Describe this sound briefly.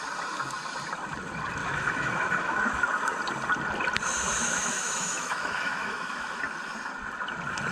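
Scuba diver's regulator breathing heard underwater.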